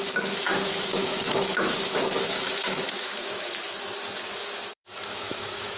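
Chopped onion, garlic and cumin sizzling in oil in a steel kadai, with a metal ladle scraping and clicking against the pan as it is stirred. The stirring stops about two and a half seconds in and the sizzle carries on more quietly, cutting out for a moment about four and a half seconds in.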